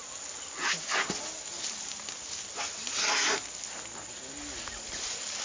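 A steady high insect drone with faint voices in the background, broken by three short rustling bursts of noise; the loudest comes about three seconds in.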